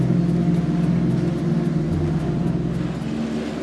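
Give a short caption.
Gondola lift machinery running: a steady mechanical hum with faint, regular ticking.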